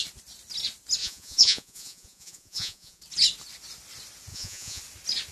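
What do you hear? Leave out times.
Small birds chirping over and over, a steady scatter of short, high-pitched calls.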